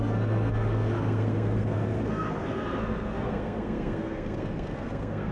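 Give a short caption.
Busy street noise: a vehicle engine running with a steady low hum, under indistinct voices of a crowd.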